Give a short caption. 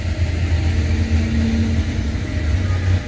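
A steady low hum under a faint hiss.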